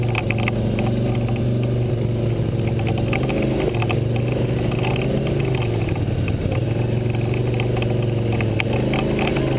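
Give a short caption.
ATV engine running while riding a rough dirt trail.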